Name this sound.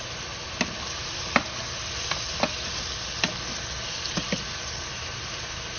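frying pan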